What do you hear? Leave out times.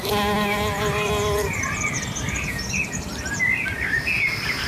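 Songbirds chirping and singing at intervals over a low steady background rumble.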